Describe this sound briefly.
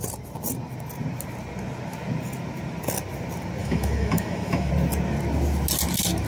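Scissors snipping through cotton T-shirt fabric: a scattered series of short, quiet snips.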